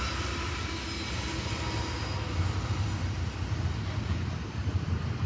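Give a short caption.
BNSF double-stack container train rolling past on curved track: a steady rumble of the cars, with wheel flanges squealing high on the curve.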